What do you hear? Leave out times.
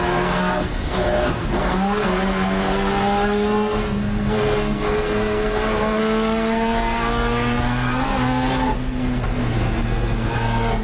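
Mazda RX-7's 13B rotary engine at racing speed, heard from inside the car's stripped cabin.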